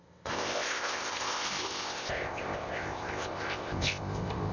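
Concrete pump truck's engine running steadily while concrete is placed on a roof slab, with scraping and knocking from the concrete work over it.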